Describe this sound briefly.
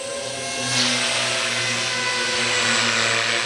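JR Forza 450 electric RC helicopter flying hard 3D manoeuvres. Its motor and rotor whine glides up and down in pitch.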